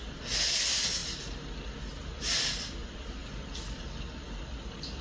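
Two short, hissy, forceful breaths while holding flexed poses, one about half a second in and a shorter one near the middle, over a steady low hum.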